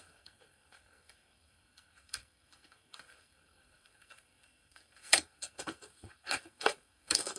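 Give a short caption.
Plastic PTFE feed tubes being pushed into the top of an Anycubic Kobra 3 3D printer's print head and handled.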